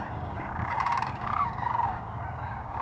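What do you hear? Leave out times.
A large flock of sandhill cranes calling, many overlapping calls repeated throughout.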